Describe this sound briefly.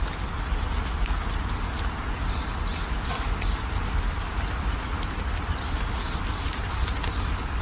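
Steady background hiss and low hum.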